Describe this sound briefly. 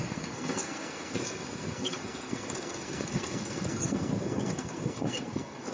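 Dixie Narco 501e vending machine door being unlocked: the key and T-handle lock worked by hand, with irregular metal rattling and sharp clicks.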